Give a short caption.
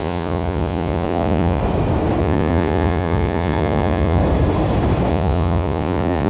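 East Rail Line electric multiple-unit train running past on curved track, a steady rumble of wheels on rail.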